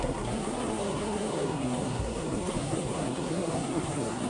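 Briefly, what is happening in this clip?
White-water mountain stream cascading over boulders: a loud, steady rush of water.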